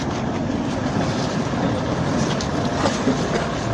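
Maserati Ghibli's engine running at low speed as the car rolls slowly off the carrier's metal unloading ramps, a steady rumble with a couple of short knocks about three seconds in.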